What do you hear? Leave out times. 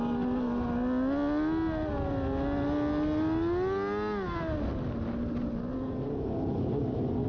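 Micro sprint cars' motorcycle engines racing around the track: the engine pitch climbs on each straight and drops as the drivers lift for the turns, over and over.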